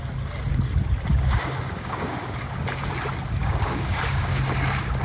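Water splashing as a person wades through knee-deep lake shallows, irregular sloshing steps, over a steady low rumble.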